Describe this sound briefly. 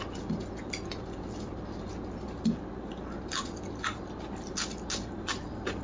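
Eating sounds from a plate of chicken biryani eaten by hand.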